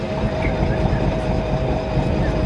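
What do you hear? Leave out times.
Street traffic: vehicle engines running with a constant whine.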